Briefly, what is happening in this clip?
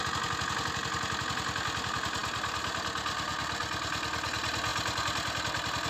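VST Shakti 130 power tiller's single-cylinder diesel engine running steadily under load with a fast, even beat while its rotary tiller churns the soil.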